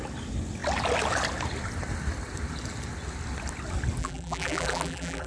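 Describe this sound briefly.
Wind buffeting the microphone over shallow seawater lapping on a reef flat, with scattered small splashes and knocks.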